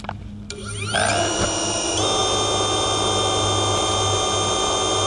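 DJI Avata 1 FPV drone's motors and ducted propellers starting up on the ground: about half a second in they spin up with a rising whine, then about two seconds in they settle into a steady high-pitched idle whine.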